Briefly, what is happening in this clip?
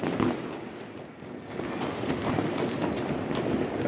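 New Year's Eve fireworks and firecrackers going off all over a city: a steady crackle with many sharp bangs, some near and some distant.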